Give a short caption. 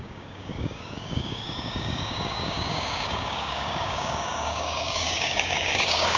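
Electric drive of a LEGO RC motorcycle whining, its pitch rising and falling as it speeds up and slows, with tyre noise on asphalt.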